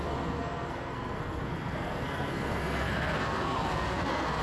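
Road traffic noise: a steady low hum with tyre and road rush that grows somewhat louder over the last two seconds.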